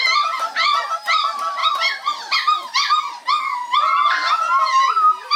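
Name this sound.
puppy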